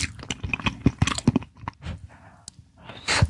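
Close-miked mouth sounds of eating a spoonful of shakshuka: a run of short wet smacks and clicks as soft egg, melted cheese and tomato sauce are taken in and chewed, with one louder, breathy burst a little after two and a half seconds in.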